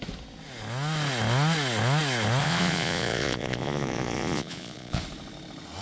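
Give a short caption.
Stihl two-stroke chainsaw cutting eucalyptus limbs, its engine revved up and down in quick repeated surges.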